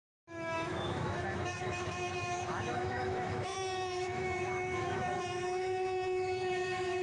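Loud, steady outdoor fair noise that cuts in abruptly just under half a second in: a long held pitched tone over a dense bed of crowd noise and voices.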